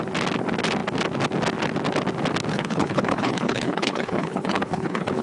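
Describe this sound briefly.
Johnson 150 outboard motor running at speed with the boat planing: a steady engine drone under heavy wind buffeting on the microphone.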